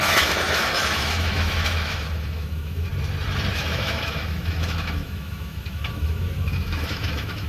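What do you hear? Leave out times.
Gas torch flame burning inside a two-stroke motorized-bike expansion-chamber exhaust: a steady rushing noise with a low rumble, rising and falling in strength. The pipe is being heated to burn off carbon buildup.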